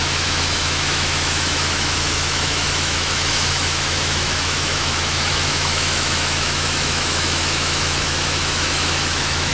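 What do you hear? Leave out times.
Pressure washer running steadily with the hiss of its spray, soft washing a house wall with a downstreamed sodium hypochlorite mix.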